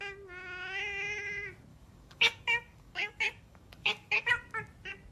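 Domestic cat meowing: a long drawn-out meow about half a second in, then a string of short, quick meows.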